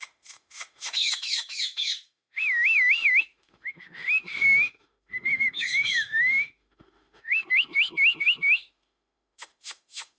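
Young rose-ringed (Indian ringneck) parakeets calling: a run of sharp, quick chirps, then warbling whistles and a quick series of short rising whistles, and more rapid chirps near the end.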